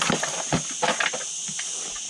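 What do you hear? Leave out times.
Irregular footsteps clacking on rocky ground, over a steady high-pitched drone.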